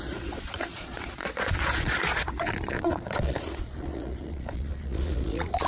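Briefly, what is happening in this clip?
Hands working at the water's edge among floating weeds, pulling in a fishing line: scattered small splashes, rustling and handling knocks close to the microphone.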